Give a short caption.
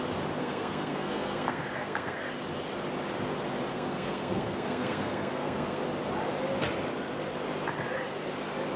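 Electric radio-controlled race cars running laps on an indoor track: a steady wash of motor and tyre noise over a constant hum, with a few sharp knocks.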